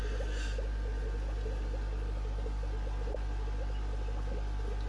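Steady fishroom background from aquarium equipment: a constant low hum with water bubbling and trickling, and one sharp click a little over three seconds in.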